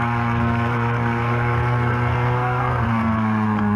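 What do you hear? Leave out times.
Yamaha FZR1000 inline-four engine running hard at high revs, heard from onboard the bike at speed with a steady rush of wind.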